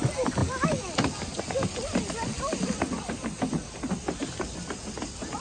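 Several children running across wooden boardwalk planks: a quick, uneven patter of footfalls, with short vocal sounds from the children in the first second or so.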